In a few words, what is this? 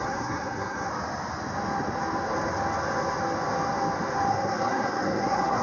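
freight train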